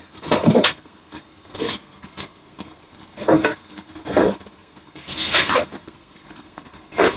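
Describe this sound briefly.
Rummaging through a cabinet: irregular rustling and light knocks as bags and other belongings are pulled out and moved about on the shelves.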